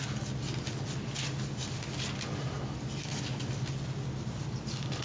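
Thin Bible pages being turned and leafed through by hand: faint, irregular papery crackles and rustles, several a second, over a steady low hum.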